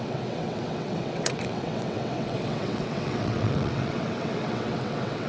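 Steady low background rumble, with a single sharp click a little under one and a half seconds in.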